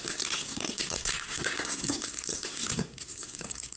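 Thin plastic wrapping crinkling and crackling as it is handled around a clear plastic box, busiest for the first three seconds. Near the end, a single sharp snip of scissors cutting the wrap.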